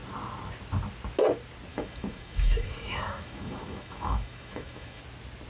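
Black Sharpie marker drawing on paper, faint short strokes of the felt tip, with two sharper noises about one and two and a half seconds in.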